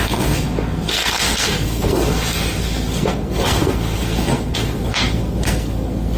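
Rustling and light clicking of small objects being handled: a rustling burst about a second in, scattered light clicks, and one sharp click about five seconds in, over a steady low hum.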